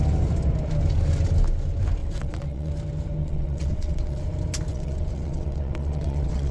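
Cabin noise of a road vehicle moving at highway speed: a steady low rumble of engine and tyres, with a faint steady whine above it and a few light clicks.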